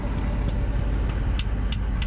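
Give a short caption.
Light taps of a rubber mallet on a Detroit Series 60 main bearing cap, knocking it loose for removal: a handful of single taps.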